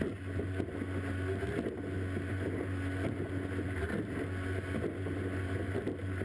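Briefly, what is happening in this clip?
Racing powerboat's outboard engine running steadily at high speed, under the rush of spray and water off the hull.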